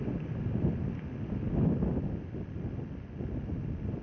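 Wind buffeting the microphone outdoors: a low, uneven rumble that rises and falls in gusts.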